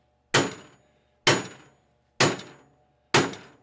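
Sledgehammer striking a long steel bar held against the bent front bulkhead of a 1982 Polaris TXL Indy snowmobile, knocking out the dents: four heavy blows about a second apart, each with a short metallic ring.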